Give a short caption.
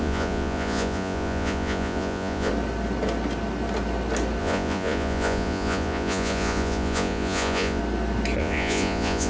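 Screwdriver and hands working on an IGT S+ slot machine's coin hopper.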